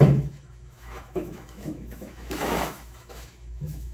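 Paper towels being handled, with a short rustle about two and a half seconds in, after a few light knocks.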